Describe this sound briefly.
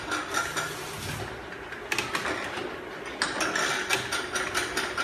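Automatic bottle labeling machine running: a steady whine under quick mechanical clicking and clattering from the conveyor and labeling mechanism.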